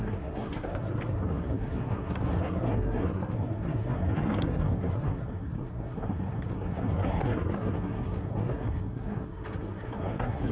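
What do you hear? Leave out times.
Cabin noise of a 2006 Holden Barina hatchback driven hard on a loose dirt course: the engine working under load beneath a loud rumble of tyres on gravel. Many sharp knocks and rattles come through, as of stones hitting the underbody.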